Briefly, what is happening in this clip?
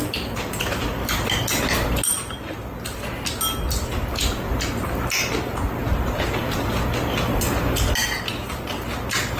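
Metal spoons and chopsticks clinking and scraping against bowls and a steel tray during a meal, in scattered light clicks.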